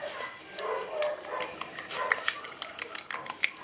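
A young dog making faint whimpering sounds while its infected wound is rinsed, among soft handling clicks and rustles.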